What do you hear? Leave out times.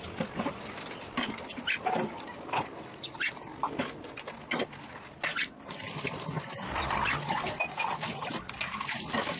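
Hand dishwashing at a kitchen sink: tap water running, with frequent sharp clinks and knocks of dishes and glasses being handled and set in a drying rack.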